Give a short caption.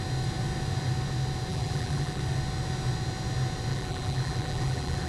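Refrigeration vacuum pump running steadily, a low drone with faint steady whines above it, as it evacuates a mini-split's refrigerant line set.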